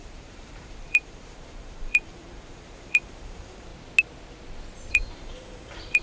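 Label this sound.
metronome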